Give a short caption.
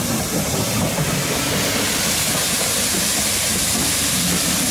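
Steam locomotive S&DJR 7F 2-8-0 No. 53809 passes with steam hissing steadily from its open cylinder drain cocks.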